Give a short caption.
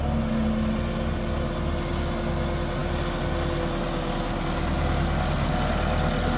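Massey Ferguson 385 tractor's diesel engine running steadily.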